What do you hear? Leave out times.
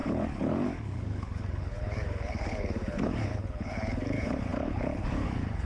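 Dirt bike engine at close range, its pitch rising and falling as the throttle is worked on a rough trail.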